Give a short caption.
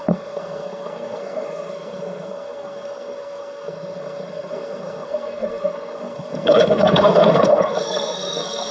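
Scuba diver breathing through a regulator, heard underwater.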